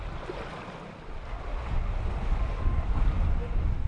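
Wind buffeting the microphone in gusts, stronger after about a second, over a steady wash of water noise from a flooded street.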